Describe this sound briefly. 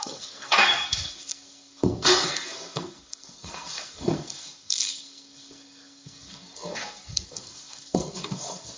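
Large cardboard shipping box being opened and handled: flaps and packing scraping, rubbing and knocking in irregular bursts. A steady low hum runs underneath.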